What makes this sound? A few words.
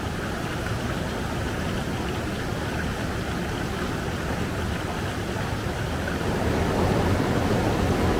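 water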